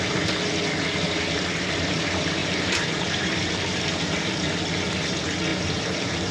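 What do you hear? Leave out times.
Sliced onions sizzling in hot oil in an aluminium pot, a steady loud hiss, with a few short knocks against the pot.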